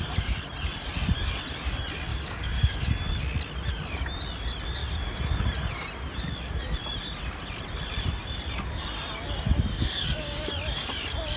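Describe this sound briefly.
Many seabirds calling over one another, a steady chorus of short high calls.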